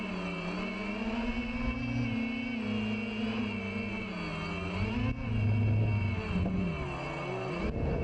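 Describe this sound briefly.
DJI F450 quadcopter's electric motors and propellers buzzing, heard close up from a camera on the craft. The pitch dips sharply and climbs back several times as the throttle is worked, with short low rumbles in between.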